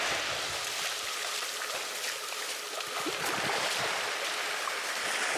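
Wind and sea-water ambience: a steady hiss of wind with rushing, lapping water, and a few faint ticks scattered through it.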